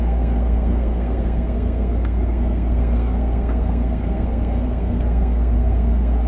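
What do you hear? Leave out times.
Steady low mechanical hum or rumble, even in level throughout, with a few faint clicks.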